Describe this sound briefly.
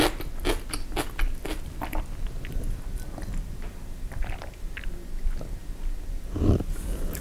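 A person chewing and crunching food close to the microphone, with many crisp, irregular crackles throughout.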